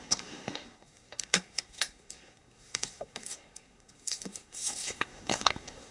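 A sheet of paper being handled and folded by hand on a wooden table: a string of short paper crackles and rustles, with a longer sliding swipe of the crease about five seconds in.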